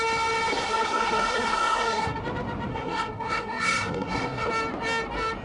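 Horns blown in a long, steady held note, with a second horn sounding briefly about one and a half seconds in.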